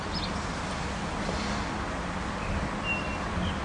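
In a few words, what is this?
birds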